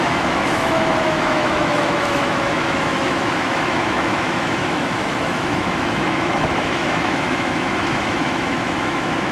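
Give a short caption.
Cat C13 diesel engine of a Freightliner M2 bucket truck running steadily to drive the Altec HL125 boom's hydraulics as the boom moves.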